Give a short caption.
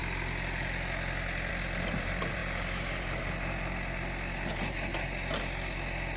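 JCB 3DX backhoe loader's diesel engine running steadily while the backhoe digs.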